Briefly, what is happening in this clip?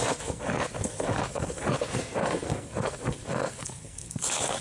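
Close-up crunching and chewing of crispy deep-fried pork loin skewer (kushikatsu) breading.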